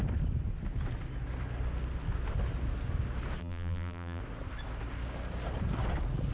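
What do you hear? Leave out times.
A 4x4 truck's engine running steadily under way, with wind buffeting the microphone and a few short knocks.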